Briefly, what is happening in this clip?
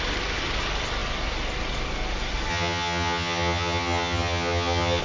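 Airbus Helicopters AS365 Dauphin on the ground with its twin turboshaft engines running and main rotor turning: a steady turbine whine over continuous rotor noise.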